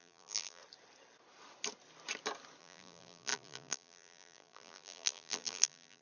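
Clear slime with blue glitter squeezed, pinched and stretched by hand, giving irregular sharp clicking pops and crackles, the loudest near the end.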